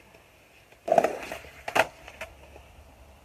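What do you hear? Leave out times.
Skateboard on a concrete euro gap.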